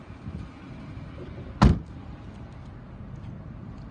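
A car door slamming shut once, a single heavy thud about two seconds in, over steady low background noise.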